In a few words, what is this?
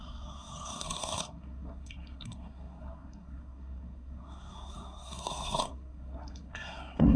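slurping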